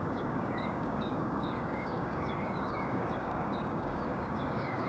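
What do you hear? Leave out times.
Dawn chorus of birds: many short, high chirps and calls over a steady rushing background noise.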